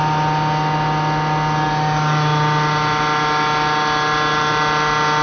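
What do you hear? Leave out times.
Steady machine hum, a strong low drone with many higher steady tones over it, from shop machinery running.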